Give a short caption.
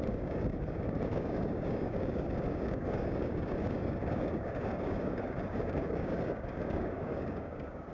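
Wind buffeting an action camera's microphone on a moving motorcycle, over the Honda CB500X's parallel-twin engine, whose faint note drifts up and down in pitch.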